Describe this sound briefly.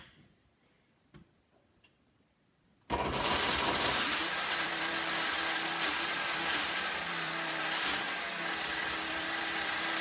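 A few faint clicks.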